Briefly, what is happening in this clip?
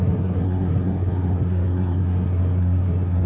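Steady low drone of an aircraft engine heard from aboard the aircraft, a deep even hum with fainter overtones above it and no change in pitch.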